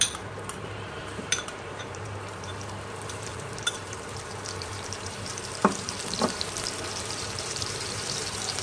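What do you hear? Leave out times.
Pounded chilli and garlic paste frying in hot oil in a wok as it is stirred.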